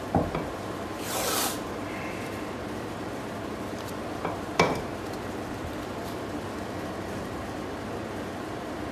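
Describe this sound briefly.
Blue painter's tape being unrolled and wound around a knife.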